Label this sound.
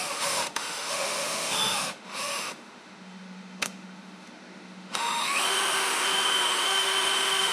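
drill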